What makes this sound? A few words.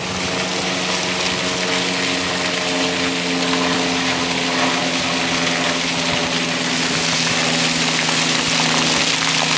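engine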